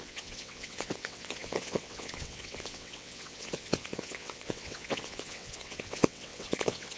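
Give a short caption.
Rain falling steadily, with a continuous hiss and many distinct drops striking a surface close by.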